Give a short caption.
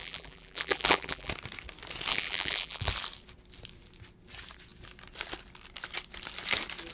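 Plastic wrappers of 2015 Gridiron Kings football card packs being torn open and crinkled by hand.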